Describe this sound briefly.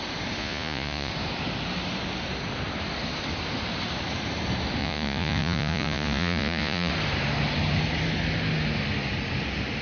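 Street traffic in the rain: a steady hiss of rain and wet road, with a vehicle engine revving up and easing off several times, its pitch rising and dropping like gear changes.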